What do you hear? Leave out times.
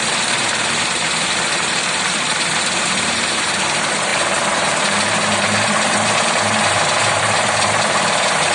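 Banana heart simmering in coconut milk in a wok: a steady bubbling hiss.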